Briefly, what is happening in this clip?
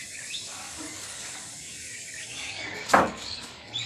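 Birds chirping, faint, in many short quick calls over a steady high hiss, with a couple of sharp knocks along the way.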